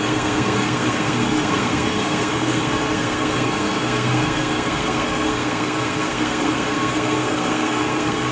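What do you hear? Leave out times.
Metal lathe running with a Shilen rifle barrel spinning in the chuck while a carbide insert takes a light turning pass of about 20 thousandths on the muzzle end: a steady machine hum with a few steady tones.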